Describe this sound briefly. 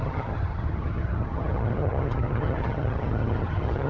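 Steady low rumble of wind on the microphone mixed with the road noise of a moving car, with no single event standing out.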